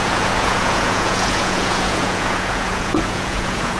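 Sea waves rushing in a steady wash of surf noise, slowly fading, with one short knock about three seconds in.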